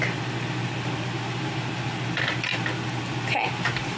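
A few light clicks and small rattles from handling makeup items, with one louder short sound about three and a half seconds in, over a steady low room hum.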